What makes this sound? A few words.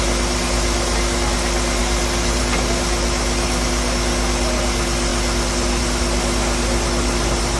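crane engine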